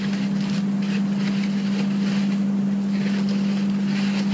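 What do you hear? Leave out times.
Clear plastic packaging sheet rustling and crinkling as it is pulled off a new motorcycle windshield.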